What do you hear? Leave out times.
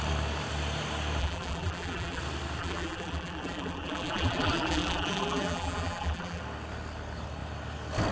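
Heavy diesel engine of a wheel loader running.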